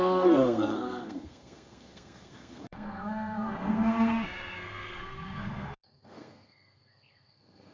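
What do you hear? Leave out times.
Cattle mooing.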